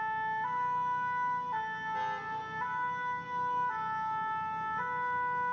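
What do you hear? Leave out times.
A French fire-brigade rescue ambulance (VSAV) sounds its two-tone siren, switching steadily back and forth between a high note and a low note.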